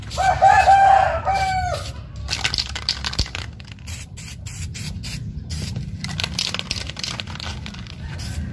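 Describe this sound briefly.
Aerosol spray paint can hissing in repeated short bursts.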